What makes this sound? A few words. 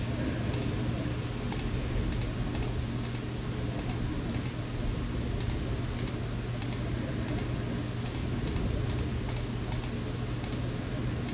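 mouse clicks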